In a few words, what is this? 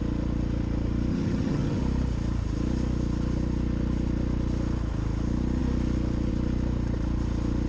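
motorcycle engine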